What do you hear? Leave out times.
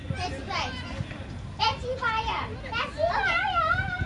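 Several children shouting and calling out, high-pitched voices overlapping on and off throughout.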